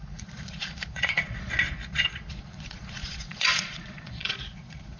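Light metallic clicks and scrapes of a main bearing shell being handled and pressed into a main saddle of a Ford 289 engine block, with one sharper click about three and a half seconds in.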